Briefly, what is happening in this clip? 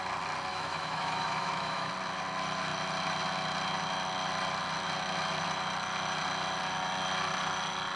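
End mill on a manual milling machine taking roughing cuts about 1/8 inch deep in an aluminum bracket: steady spindle whine and cutting noise as the chips fly.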